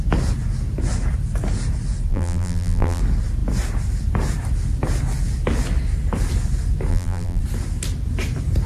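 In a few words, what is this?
footsteps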